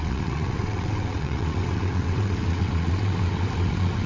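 Two diesel tractor engines, a Mahindra 265 DI's and a Massey Ferguson's, running hard and steady under heavy load as the tractors pull against each other in a tug-of-war, the Mahindra's rear wheels dug into the mud.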